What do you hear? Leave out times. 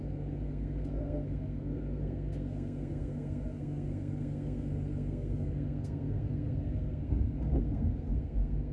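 Tram running along the track.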